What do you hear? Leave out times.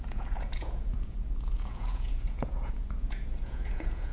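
Close-miked chewing of a breakfast burrito.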